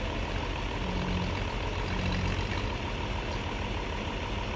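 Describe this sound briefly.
A Toyota forklift's engine running at low revs under load, a little louder in spells, as its forks push a heavy log into place.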